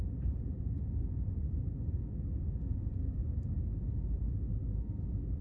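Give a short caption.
Steady cabin noise of an Airbus A320neo in its climb, heard from a window seat: its two CFM LEAP-1A turbofans running with air rushing past the fuselage, a dense low rumble with a faint steady whine above it.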